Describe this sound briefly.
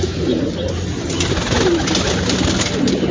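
Domestic pigeons cooing in a loft.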